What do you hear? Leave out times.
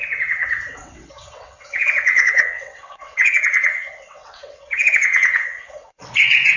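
Yellow-vented bulbul (trucukan) calls from a bird-lure recording, presented as a female calling a male.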